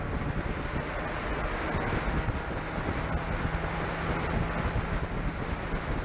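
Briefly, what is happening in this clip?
Spec Racer Ford Gen3's four-cylinder engine running under throttle, buried under heavy wind rush on the open cockpit and the hiss of tyre spray off a wet track.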